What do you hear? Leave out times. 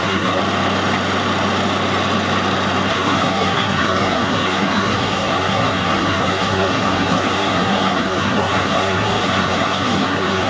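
Truck-mounted borewell drilling rig running steadily while drilling, its engine and machinery making a loud, even noise with no change in pitch or level.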